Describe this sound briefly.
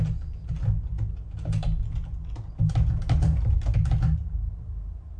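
Typing on a computer keyboard.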